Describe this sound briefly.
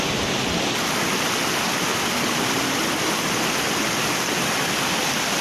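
Steady rush of river water pouring over rock ledges in small cascades and rapids.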